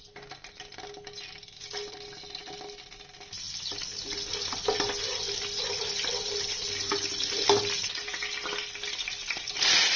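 Hot oil sizzling in a pan as whole spices (cumin seeds and bay leaves) fry and are stirred with a wooden spoon. The sizzling starts a few seconds in, then a louder burst of sizzling comes about ten seconds in as chopped onions go into the hot oil.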